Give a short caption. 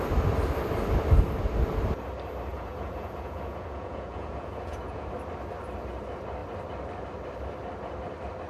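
Narrow-gauge 'Harzkamel' diesel locomotive under way on the track, with a steady engine drone and running noise.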